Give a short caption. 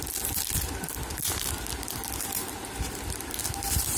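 Packaging crinkling and rustling as it is handled.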